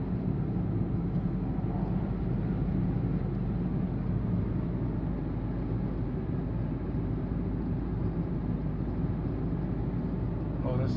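Steady road and engine noise heard from inside a moving car's cabin, a low, even rumble at constant speed. A man's voice starts briefly near the end.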